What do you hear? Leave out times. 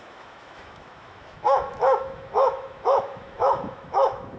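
A hunting dog barking in short, repeated barks at a moose it is holding at bay, the usual baying of a loose moose dog. The barks come in scattered groups of two or three.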